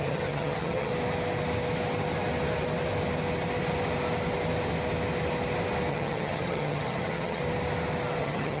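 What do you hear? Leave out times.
Air bubble sheet extrusion line running: a steady mechanical hum with a constant mid-pitched whine and a fainter high tone above it.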